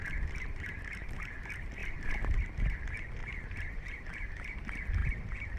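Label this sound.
fishing reel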